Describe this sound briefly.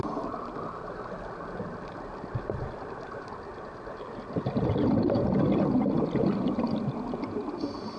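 Underwater sound of a scuba dive.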